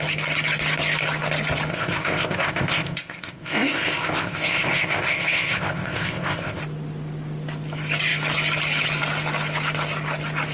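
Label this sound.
stirring stick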